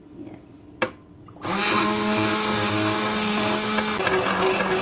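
A sharp knock about a second in, then a hand-held immersion blender switches on and runs steadily, grinding boiled rice and water into a paste in a small stainless steel pot.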